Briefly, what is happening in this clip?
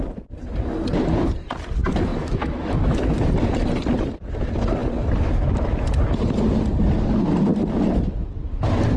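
Mountain bike ridden fast down a forest dirt trail: the rolling noise of the tyres over dirt and roots, with the bike rattling over bumps. It comes in surges that drop away briefly a few times.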